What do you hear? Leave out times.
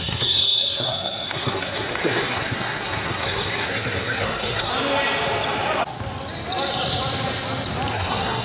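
Indoor basketball game on a hardwood court: the ball bouncing, sneakers squeaking, and players calling out to each other, with scattered sharp knocks throughout.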